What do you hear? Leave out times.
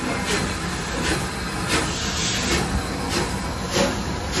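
Steam train getting under way.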